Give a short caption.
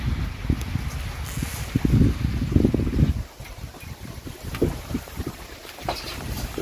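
Wind buffeting the phone's microphone.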